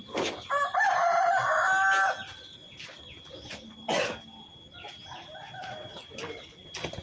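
A rooster crowing once, starting about half a second in and lasting under two seconds. A single sharp knock follows a little after the middle.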